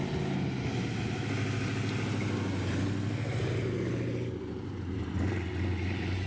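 1955 Chevrolet Bel Air's 383 stroker V8 with headers, accelerating as the car drives past, with a second surge of revs about five seconds in.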